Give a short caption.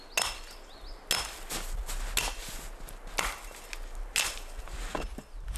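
Axe chopping a dead branch.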